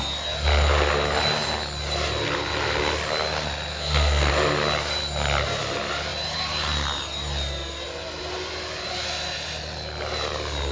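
Radio-controlled 3D aerobatic helicopter in flight: a steady high whine from the drive with the rotor blades whooshing and throbbing, swelling and fading as the model flips and passes. The rotor noise surges loudest about half a second in and again about four seconds in.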